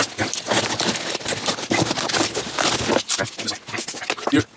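Cardboard shipping box being opened: packing tape cut and torn, cardboard flaps pulled back and folded open, with an irregular run of scrapes, rustles and light knocks.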